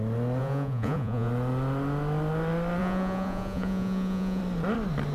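Yamaha MT-09's remapped three-cylinder engine pulling away from a stop. Its pitch rises, drops at a gear change about a second in, rises again and then settles to a steady run, with a couple of short sharp cracks near the end.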